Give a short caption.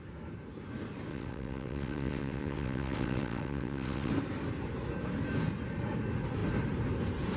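A Union Pacific freight locomotive's air horn sounds a chord in the grade-crossing pattern: a long blast, a short one.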